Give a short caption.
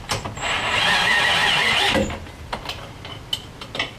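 Ryobi cordless impact wrench tightening 19 mm suspension bolts.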